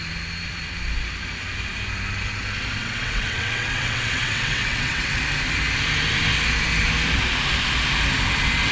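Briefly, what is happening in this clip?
BMW S1000RR inline-four engine running under way, heavy wind noise on the microphone.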